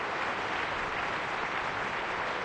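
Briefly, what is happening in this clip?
Audience applauding steadily at length.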